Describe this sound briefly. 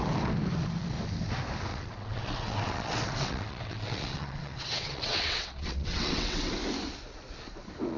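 Wind buffeting the action camera's microphone as a snowboard runs down the piste.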